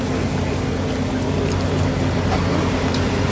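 Steady low mechanical hum with a constant drone, a few faint ticks over it.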